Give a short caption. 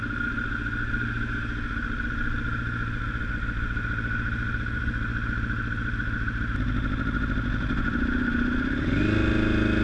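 Honda CBR1000RR's inline-four engine running while riding.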